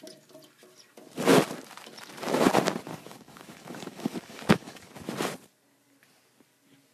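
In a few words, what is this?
handling noise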